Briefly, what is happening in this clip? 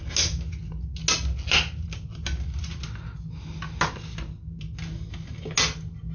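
Scissors cutting through the thin metallic shielding on the inside of a plastic laptop top case: a dozen or so sharp snips at irregular intervals, with quieter handling between them.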